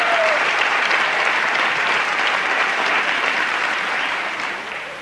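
Studio audience applauding, the clapping dying away near the end.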